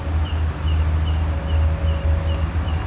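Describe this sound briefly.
Crickets trilling steadily.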